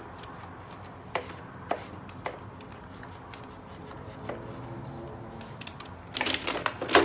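A few light clicks and taps as a cloth wipes the plastic underside of a robot vacuum, then, from about six and a half seconds in, a louder run of knocks and paper crinkling as the robot is turned back over onto kraft paper.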